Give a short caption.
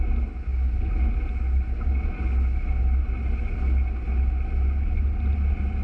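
Mercury 115 Pro XS outboard running at a steady speed on a 13 ft inflatable RIB under way, a constant drone over a heavy low rumble that doesn't let up.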